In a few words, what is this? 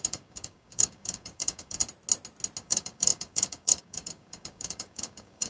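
clicking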